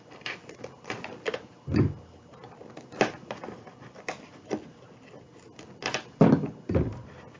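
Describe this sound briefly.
Wire cutters snipping through wire-cored pipe cleaners: an irregular series of sharp clicks and snips.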